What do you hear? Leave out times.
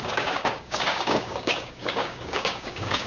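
Chain nunchaku swung through a run of side, front and cross strikes.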